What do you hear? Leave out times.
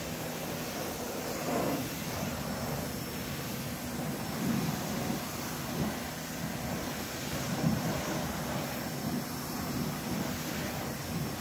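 Sun Joe electric pressure washer running, its motor and pump humming steadily under the hiss of the high-pressure water jet striking the car's body and wheel.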